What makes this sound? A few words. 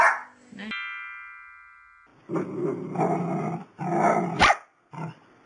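dog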